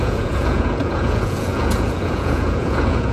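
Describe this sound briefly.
Large goods lorry's engine idling steadily, a continuous low rumble.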